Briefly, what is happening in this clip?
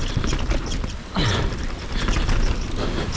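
170mm-travel enduro mountain bike riding down rough singletrack: tyres and frame clattering and knocking over rocky ground in a steady stream of sharp rattles, with wind rushing on the microphone.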